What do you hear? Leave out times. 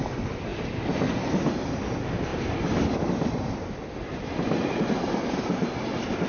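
Loaded container wagons of a long freight train rolling past at close range.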